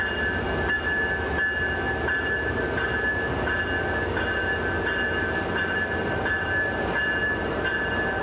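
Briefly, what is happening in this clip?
A passenger diesel locomotive standing at a platform with a steady high-pitched whine.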